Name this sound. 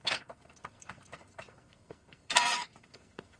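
engine hoist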